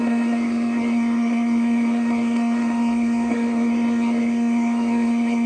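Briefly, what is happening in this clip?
Black Widow key-cutting machine's spindle motor running with a steady whine while its cutter mills a groove into a brass key, the cut adding a grinding hiss.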